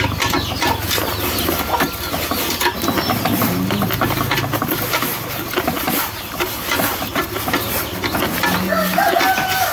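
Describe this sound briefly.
Metal clicks and clinks of a ratchet socket wrench on a long extension working the bolts of a small petrol water-pump engine.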